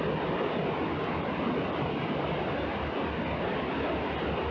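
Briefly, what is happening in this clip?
Steady rushing wind noise buffeting the camera microphone, with an uneven low rumble underneath.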